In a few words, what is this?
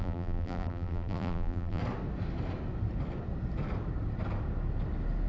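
horse hooves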